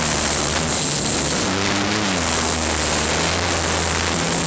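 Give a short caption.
Radio-controlled foam model airplane in flight, heard from a camera mounted on it: its motor and propeller drone loudly.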